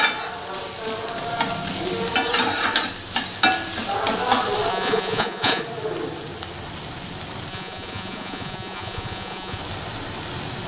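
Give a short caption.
Chopped onions and green chillies sizzling in hot oil in a stainless steel frying pan, stirred with a steel spatula that scrapes and clinks against the pan again and again.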